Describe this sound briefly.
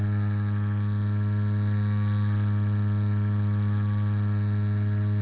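Motor and propeller of a radio-controlled flying wing running steadily at cruise throttle, a loud even drone with many overtones.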